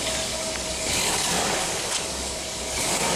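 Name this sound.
car engine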